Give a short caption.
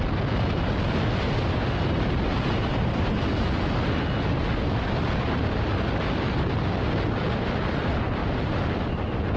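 Loud, steady wind rushing over the microphone while travelling at speed.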